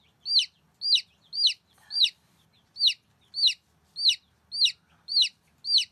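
Injured baby chick peeping loudly and steadily, about two high calls a second, each rising then falling in pitch, while held in gloved hands.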